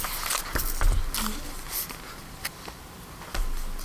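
Classroom room noise: scattered small clicks and taps, with a low thump about a second in and another near the end.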